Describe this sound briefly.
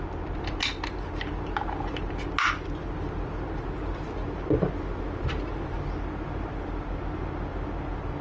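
Plastic action cameras and clear waterproof housings being handled.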